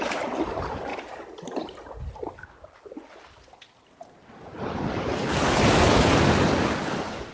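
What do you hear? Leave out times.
Surf on a sandy beach.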